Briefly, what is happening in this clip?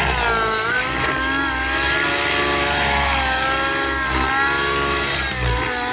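MSH Protos Nitro radio-controlled helicopter's nitro glow engine running at high revs.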